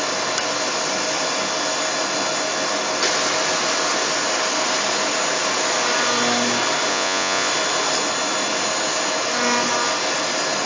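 5-axis CNC milling machine cutting a metal sump block under flood coolant: a steady rush of coolant spray and cutting noise with a steady tone running through it, swelling briefly a few times as the cutter works.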